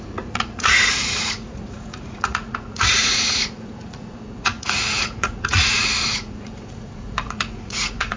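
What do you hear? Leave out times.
Hard plastic clicks, taps and short scraping sounds as a Logitech G304 wireless mouse is handled and its shell is pried open with a thin opening tool.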